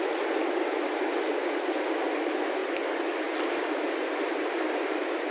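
Steady rush of flowing mountain-stream water, an even hiss with no break, with a few faint ticks.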